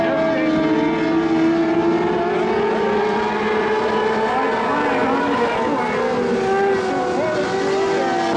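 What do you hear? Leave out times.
Engines of several micro modified dirt-track race cars running at racing speed, their engine notes overlapping and shifting slightly in pitch as the cars go through the turns.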